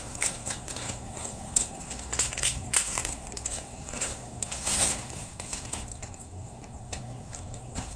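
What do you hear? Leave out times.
Crinkling and rustling of a plastic pasta packet with many light clicks and crackles as dry spaghetti goes into a mug of boiling water, over a steady faint hiss.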